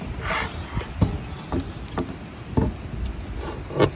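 Scattered knocks and scraping rubs on wood, from handling and movement on the bridge's old timber sleepers, coming irregularly about every half second.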